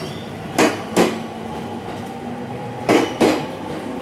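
Aoimori Railway 701 series electric train pulling out, its wheels clacking over a rail joint as each bogie passes: sharp clacks in pairs, one at the start, a pair about a second in and another about three seconds in, over a steady low running hum.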